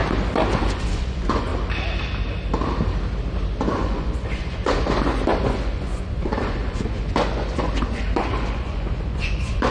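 Tennis ball hit by rackets and bouncing on an indoor hard court: sharp, isolated knocks every second or so, a few of them close together, over a faint hall background.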